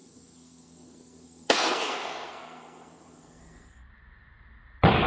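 Two shots from a Glock 40 10mm pistol. The first is a sharp report about one and a half seconds in that echoes away over a second or so. The second, louder one comes near the end and rings on.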